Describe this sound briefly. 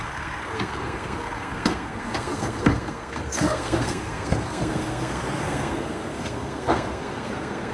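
Garbage truck working: a steady mechanical whine under the engine, with several sharp clanks and knocks.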